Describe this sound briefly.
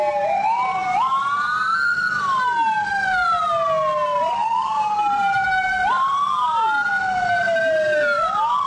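Several police sirens wailing together, rising and falling out of step with one another, loud and continuous. They are sounded to mark the moment of the independence proclamation.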